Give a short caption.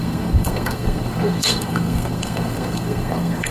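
Close-miked eating sounds: chewing, with scattered wet mouth clicks and smacks.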